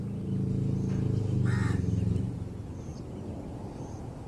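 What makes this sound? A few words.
bird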